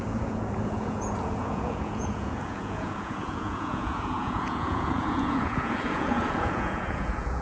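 A car passing on the road: its tyre and engine noise swells to its loudest about five and a half seconds in, then fades, over a steady low rumble.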